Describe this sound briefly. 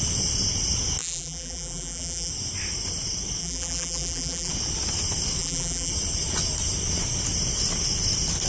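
Night insects chirring steadily in a high band.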